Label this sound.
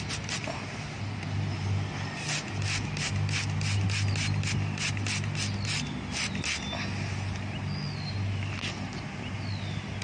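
spray bottle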